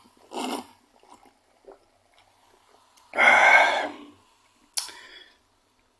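A man swallowing gulps of fizzy tarragon soda, then one loud breathy exhale of just under a second after the drink, about three seconds in. A single sharp click follows a couple of seconds later.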